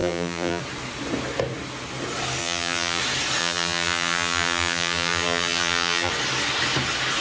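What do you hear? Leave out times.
Chicken with curry powder sizzling in a pan while a spoon or spatula stirs it, with scattered scrapes and knocks against the pan.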